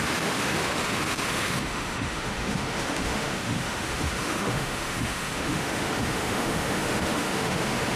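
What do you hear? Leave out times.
Heavy thunderstorm rain falling steadily.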